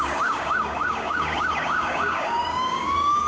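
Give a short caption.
Fire service Dennis Dart command support unit sounding its siren on an emergency run.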